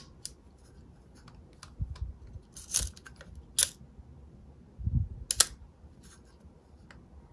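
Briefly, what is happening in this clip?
Leaf shutter of a Carl Zeiss Sonnar 180mm f/4.8 lens in a Linhof shutter, cocked and fired over and over. About a dozen sharp clicks come at uneven intervals, some in quick pairs, mixed with light handling noise.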